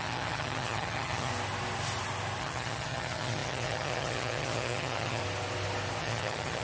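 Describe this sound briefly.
Steady roar of a large cooking burner firing under a big aluminium pot, with a constant low hum.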